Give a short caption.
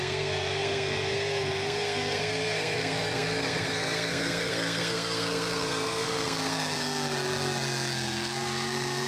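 Ford pickup truck engine at full throttle pulling a weight-transfer sled in a truck pull.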